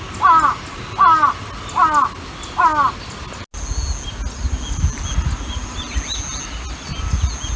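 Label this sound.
crow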